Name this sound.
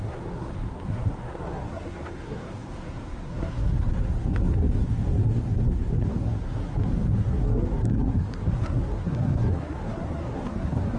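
wind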